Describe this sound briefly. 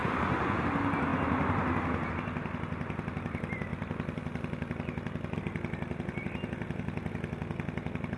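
A narrowboat's diesel engine idling steadily with an even, rapid chug.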